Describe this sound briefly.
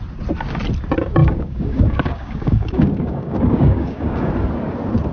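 Aluminium-coloured canoe grounding on a rocky, stony shore: irregular knocks and clatters of the hull, paddle and boots on loose stones as the paddlers climb out.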